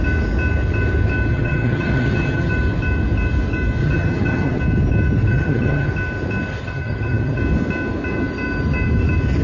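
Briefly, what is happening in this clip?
Freight train of autorack cars rolling past.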